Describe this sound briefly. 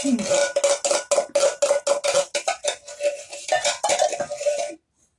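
Spoon scraping and knocking inside a metal tin of tomato soup to empty it into the pan.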